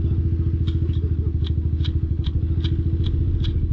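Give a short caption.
Kawasaki Z125 Pro's single-cylinder engine idling steadily.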